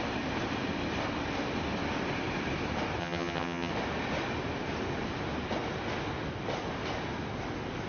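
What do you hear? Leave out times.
Long freight train of covered bogie hopper wagons rolling past at a steady speed, its wheels clicking over rail joints in a continuous rumble.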